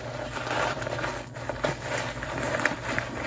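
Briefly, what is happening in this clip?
Zipper on a canvas pouch being worked, with fabric rustling and scraping as a folded backpack is pulled out and handled.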